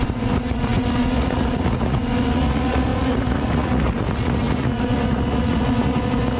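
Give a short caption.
Multirotor drone's electric motors and propellers giving a steady buzzing hum as it lifts off and climbs, heard from its on-board camera, with some wind rush on the microphone.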